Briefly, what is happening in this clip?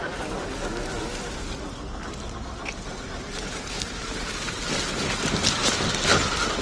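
Traxxas TRX-4 1/10-scale RC crawler's electric motor and gear drivetrain whining, rising and falling in pitch with the throttle, as the tyres crunch over sand and river stones.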